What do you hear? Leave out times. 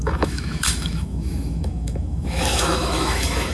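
Fabric being cut and handled on a cutting mat under a clear quilting ruler: a few sharp ticks.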